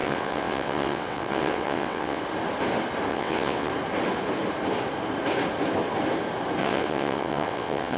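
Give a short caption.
Hankyu 8000 series electric multiple unit running at speed, heard inside the passenger car: a steady rumble and hiss of wheels on rail.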